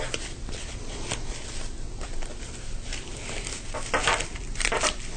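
Hands handling a nylon-strap dog harness and its neoprene sleeves: soft rustling with scattered light clicks, and a few louder scuffs about four and five seconds in.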